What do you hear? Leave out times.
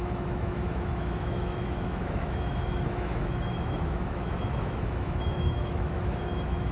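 Steady low rumble of heavy vehicle engines with a faint steady hum.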